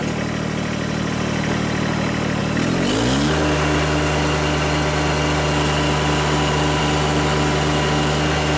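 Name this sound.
tractor engine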